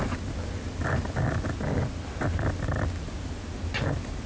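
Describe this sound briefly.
Scratchy rustling, rubbing and small clicks from hands working a track feeder wire into place at a model railroad layout.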